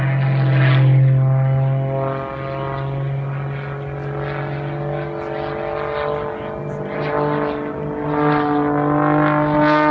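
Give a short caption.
Single-engine propeller aerobatic plane flying a display.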